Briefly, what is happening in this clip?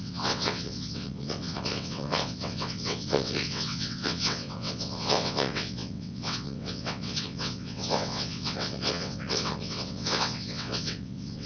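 Hands working thick soap lather: continuous wet squishing and crackling of foam as it is squeezed and rubbed, over a steady low hum.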